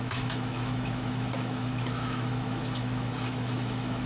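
A few faint computer mouse clicks, the loudest about a third of a second in, over a steady low hum.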